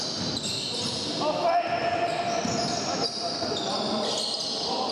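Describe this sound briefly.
Basketball bounced on a wooden sports-hall floor during live play, with sneakers squeaking and players calling out, all echoing in the large hall.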